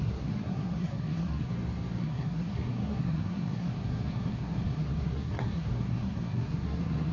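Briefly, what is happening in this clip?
A steady low hum over faint background noise.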